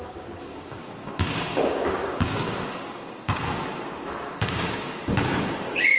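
A volleyball being struck five times about a second apart, sharp smacks echoing around a large gym hall, then a referee's whistle blown once for under a second near the end.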